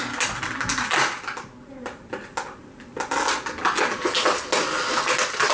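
Stiff plastic toy packaging crinkling and crackling in the hands as it is twisted and pried open, a quick irregular run of clicks with one sharp crack about a second in.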